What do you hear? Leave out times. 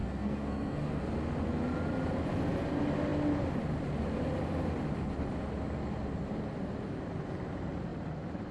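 Rear-mounted Cummins ISC inline-six diesel engine of a 1999 Nova Bus RTS, heard from the back seat of the bus, running with a steady low rumble.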